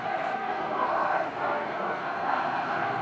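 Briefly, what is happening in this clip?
Crowd of spectators in a stadium grandstand shouting and cheering, many voices overlapping at a steady level.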